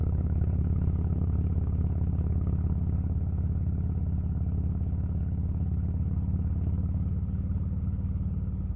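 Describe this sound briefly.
Motorcycle engine running steadily under way.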